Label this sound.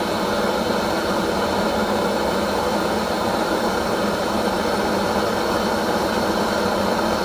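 gas torch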